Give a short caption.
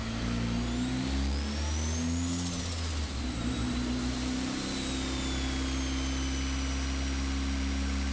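Turbocharged SR20DET four-cylinder making a dyno pull.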